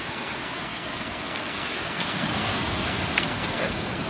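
Ocean surf breaking and washing over rocks: a steady rush of water that grows louder in the second half, with wind buffeting the microphone.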